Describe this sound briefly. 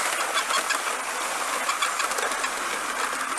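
Gauge 1 live-steam model of a Bulleid Pacific locomotive and its coaches running round the track: a steady hiss and rumble of the moving train with a few sharp, irregular clicks.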